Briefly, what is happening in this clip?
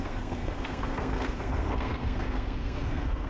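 Wind buffeting the camera microphone over the steady rumble of an Orbea Wild FS electric mountain bike's tyres rolling over rocky dirt trail. Occasional knocks and rattles come from the bike bouncing over stones.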